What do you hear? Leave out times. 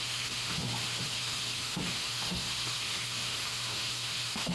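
Salmon head pieces frying in hot oil in a pan.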